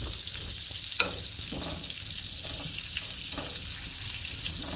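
Butter melting and sizzling in a frying pan, with a steady hiss and a few short scrapes as a utensil pushes the block of butter around the pan.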